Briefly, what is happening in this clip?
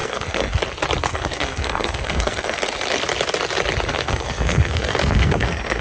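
Rain falling on a beach umbrella held overhead: a steady, crackly hiss, with a few low rumbles now and then.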